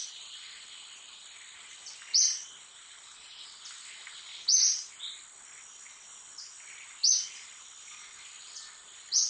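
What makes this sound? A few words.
bird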